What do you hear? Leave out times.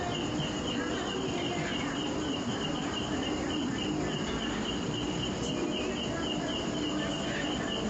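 Cricket chirping in a steady, fast, evenly pulsed high trill over a faint constant hiss.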